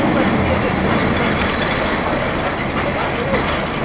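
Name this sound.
bus engine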